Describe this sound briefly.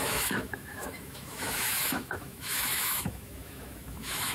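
Breath blown through a metal drinking straw onto wet acrylic paint, pushing the paint across the canvas: about five short, soft airy puffs with pauses between them.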